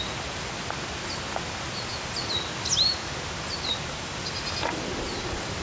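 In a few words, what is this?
bird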